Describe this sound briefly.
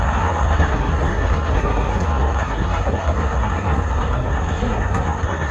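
Amtrak passenger train running away down the track: a steady low rumble of the train on the rails that slowly fades as it draws off into the distance.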